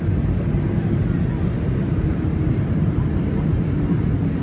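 Cabin noise of a Boeing 737-800 on its landing rollout, heard inside the cabin by the wing: a loud, steady rumble from its CFM56 engines and the runway, with a hum that slowly falls in pitch as the aircraft slows.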